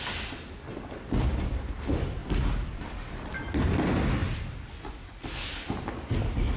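Thrown aikido partners landing on tatami mats in breakfalls: several dull thumps and slaps, the loudest about four seconds in.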